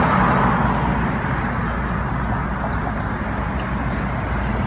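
Road traffic: the noise of a passing vehicle fades over about the first second, leaving a steady low traffic rumble.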